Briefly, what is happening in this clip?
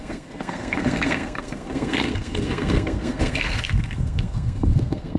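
Rough stones clattering and knocking together as they are tipped from a canvas bag onto pine needles, with rustling and scraping.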